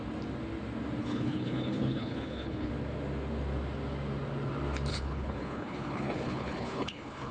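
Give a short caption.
Motor vehicle engines running, a steady hum of traffic with engine notes gliding up and down.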